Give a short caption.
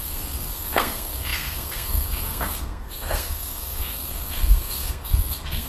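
Aerosol spray paint can hissing as red paint is sprayed in strokes.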